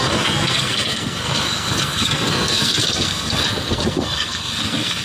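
Diesel engine of a Sonalika mini tractor with a front loader running as the tractor moves and pushes soil with its bucket, with a sharp knock about four seconds in.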